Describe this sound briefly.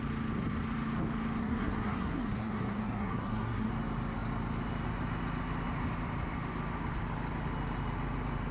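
An engine running steadily with an even low hum throughout.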